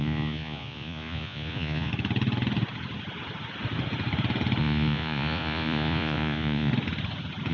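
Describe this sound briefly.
Street traffic heard from a moving bike in the rain: motorcycle and motor-tricycle engines running close by, over a steady noise of tyres on the wet road.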